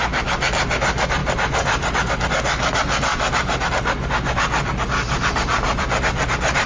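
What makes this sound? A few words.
foam sanding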